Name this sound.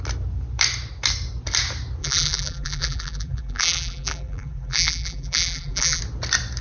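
fidget toy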